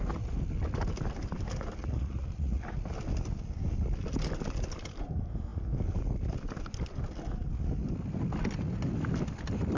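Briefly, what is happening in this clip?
Mountain bike descending a rough dirt-and-rock trail: a steady rush of wind on the microphone and the tyres rumbling over the ground, with frequent knocks and rattles from the bike over roots and rocks.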